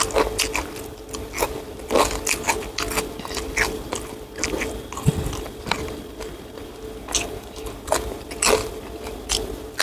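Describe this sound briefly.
Close-miked chewing and biting of a hand-eaten meal of rice, sambal and petai beans.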